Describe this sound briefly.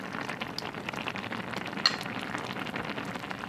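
Pot of spicy, soupy tteokbokki simmering on low heat: steady bubbling and fine popping.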